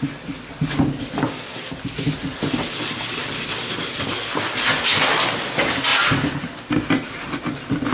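Rag and gloved hands scooping stiff mineral-oil and carnauba-wax board butter from a paper cup and rubbing it onto an end-grain wooden cutting board: soft, irregular rubbing and wiping, loudest a little past the middle.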